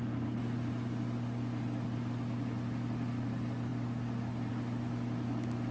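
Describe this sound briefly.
Steady low mechanical hum at an even level, of the kind a running fan or appliance makes.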